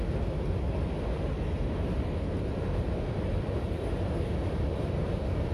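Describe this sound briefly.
Freight train of boxcars rolling across a steel girder railroad bridge: a steady low rumble with no horn or single clanks standing out.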